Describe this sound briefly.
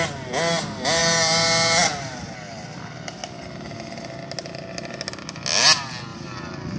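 Small two-stroke youth dirt bikes running around a motocross track, the engine pitch rising and falling as they rev up and shift.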